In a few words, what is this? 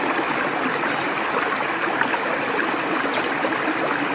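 stream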